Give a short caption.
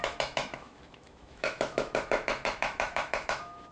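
A metal utensil smacking the rind of a half pomegranate held over a glass bowl, knocking the seeds out.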